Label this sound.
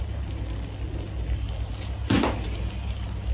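knock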